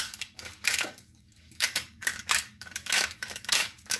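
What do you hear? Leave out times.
Handheld twist-top spice grinder cranked over meat.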